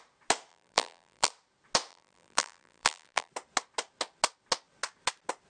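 A series of sharp, loud cracks, about two a second at first, speeding up to about four or five a second around three seconds in.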